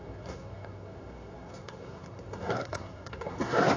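Rustling and light clicking of comic books being picked through and handled, with a louder rustle just before the end.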